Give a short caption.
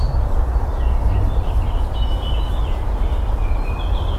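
Several wild birds chirping and calling on and off, short high notes scattered throughout, over a steady outdoor noise bed with a low rumble.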